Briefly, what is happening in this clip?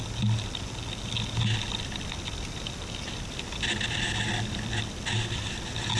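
A squirrel foraging for sunflower seeds on the snow right beside the camera: faint, irregular small clicks, taps and scratches.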